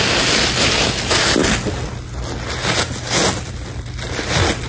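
Red tissue paper crinkling and tearing in irregular crackly bursts as a Shih Tzu bites and tugs at it.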